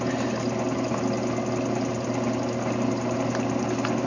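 Vacuum pump running steadily as it pumps down a bell jar: a constant hum with a fast, even mechanical chatter.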